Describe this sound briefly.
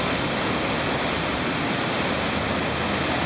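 Steady rush of whitewater on a river running high in flood, its fast water churning through big waves.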